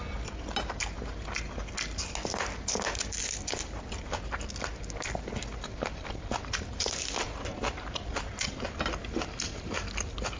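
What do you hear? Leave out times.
Close-up eating sounds: fingers mixing soft paneer bhurji and rice on a brass plate, with many small clicks and moist smacks from chewing.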